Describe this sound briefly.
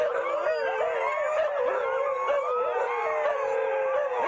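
Six Siberian huskies howling together, many overlapping wavering howls at different pitches.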